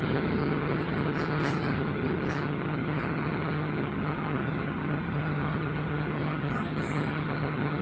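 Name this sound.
vehicle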